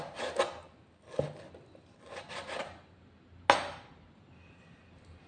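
Kitchen knife slicing raw meat on a plastic cutting board: short bursts of quick cuts and taps, then one sharp knock of the blade against the board, after which the cutting stops.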